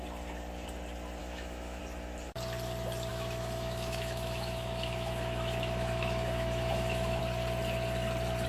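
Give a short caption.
Aquarium filter pump running: a steady motor hum with water trickling.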